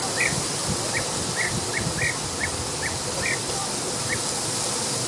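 Corn bunting giving a series of about ten short, clipped call notes, irregularly spaced at roughly two a second, over a steady background hiss.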